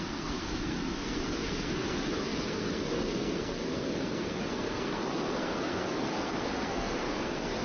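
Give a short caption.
Rough surf.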